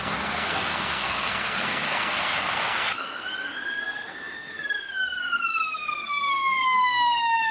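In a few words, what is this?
ambulance siren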